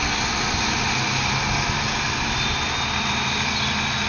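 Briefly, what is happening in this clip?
A bus's diesel engine running steadily as the bus pulls away, its low drone slowly fading as it drives off.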